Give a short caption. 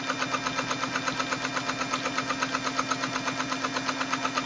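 Bernina 117-K sewing machine stitching at a steady speed.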